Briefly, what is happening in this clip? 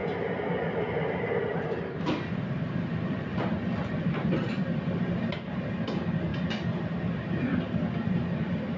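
Commercial gas wok range burner running with a steady rushing noise while oil and a yellow mixture fry in the wok, with a metal ladle knocking against the wok now and then.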